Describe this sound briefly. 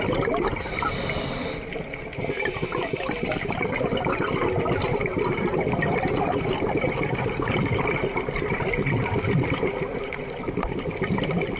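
A scuba diver breathing through a regulator underwater.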